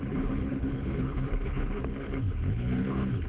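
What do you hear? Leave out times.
Sea-Doo Spark 3up 90 hp personal watercraft running at speed, its three-cylinder Rotax engine rising and falling in pitch several times as the throttle is opened and eased off. A steady rush of wind and water runs under it.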